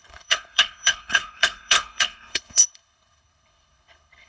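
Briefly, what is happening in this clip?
Sharp metal-on-metal clicks from a wrench and the front brake caliper's retaining spring as it is forced into place.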